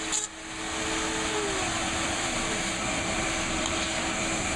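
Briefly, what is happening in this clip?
Handheld variable-speed router with a 1/4-inch bit running steadily while cutting along a template in a panel.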